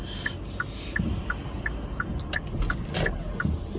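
A car's turn-signal indicator ticking steadily, about three ticks a second, over the low rumble of the car inside the cabin while it waits to pull out.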